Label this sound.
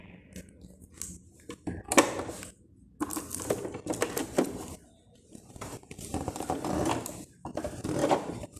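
sewing machine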